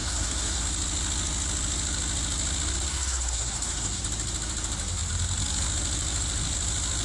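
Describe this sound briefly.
Genie articulating boom lift's engine running steadily while the boom raises the basket.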